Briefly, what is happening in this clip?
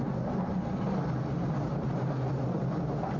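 Tram running along the rails, heard from the driver's cab.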